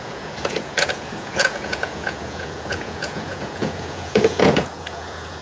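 Scattered light clicks and metal knocks of a hex socket wrench working on the ignition coil hold-down bolts and the bolts being handled, with a few louder knocks about four seconds in. A faint steady low hum runs underneath.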